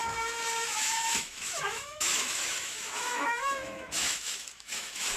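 A cat meowing, with a long held cry near the start and then two shorter rising-and-falling meows, over the rustle of a plastic bag.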